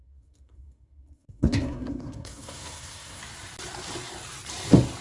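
Tap water pouring steadily onto dureup shoots in a stainless steel colander in a sink, starting suddenly about one and a half seconds in after a near-silent start. One sharp knock sounds near the end.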